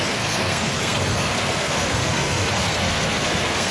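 Steady rush of floodwater flowing through a street, an even noise with no breaks.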